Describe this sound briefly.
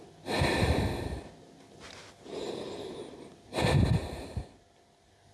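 A yoga instructor's slow, deep, audible breathing, held in puppy pose.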